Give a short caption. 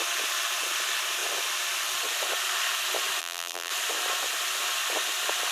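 Steady background hiss with faint, irregular snips of large scissors cutting cotton cloth.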